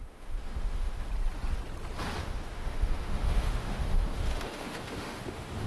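Water rushing along a Cape Dory 36 sailboat's hull under sail at sea, with wind buffeting the microphone; the water surges louder about two seconds in and again near the end.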